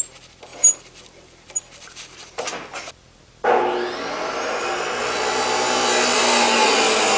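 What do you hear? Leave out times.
Metal clicks and rattles as the vise screw of an abrasive chop saw is tightened on a steel die blank.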